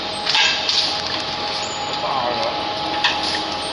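PET can filling and sealing machine running: a steady mechanical hum and hiss, with irregular sharp clicks and knocks as cans move through the star wheels.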